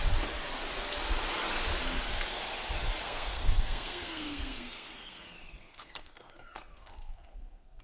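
Shark Navigator upright vacuum running with low knocks, then switched off about four and a half seconds in, its motor whining down in falling pitch. It has been sucking grit out of carpet.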